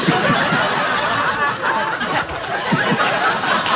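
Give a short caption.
Studio audience laughing, a steady spread of many voices.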